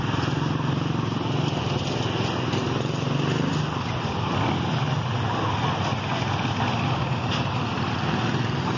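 An engine running steadily, a low even hum over a wash of outdoor noise.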